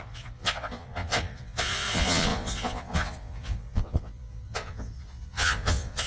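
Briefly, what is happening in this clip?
Milwaukee M18 cordless drill driving screws to fix a plastic soft-starter box onto an AC condenser's panel.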